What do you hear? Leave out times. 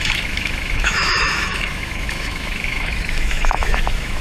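Sea water sloshing and lapping right at a camera bobbing at the surface, with scattered small splashes and clicks.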